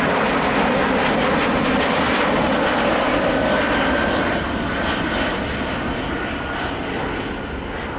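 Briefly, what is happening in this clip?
Jet airliner climbing past overhead.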